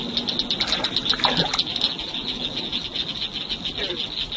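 Night chorus of calling insects and frogs at a pond: a steady, high-pitched trill made of rapid, even pulses.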